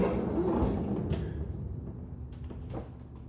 Sound effects > Other mechanisms, engines, machines
Sliding Door (2)
Recorded the sound of my home's sliding freezer door using my computer.
elevator, hatch, sliding, door